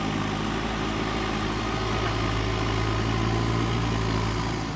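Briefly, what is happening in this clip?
JCB 3DX Super backhoe loader's diesel engine working under load while dozing soil with the front bucket, engine speed rising and falling.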